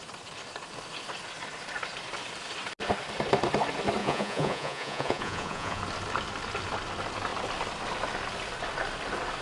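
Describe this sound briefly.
Battered chicken deep-frying in hot oil in an electric deep fryer: a steady sizzle with sharp crackles.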